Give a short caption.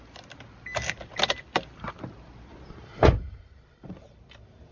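Car keys jingling and clicking as the key is handled at the ignition of a Toyota bB.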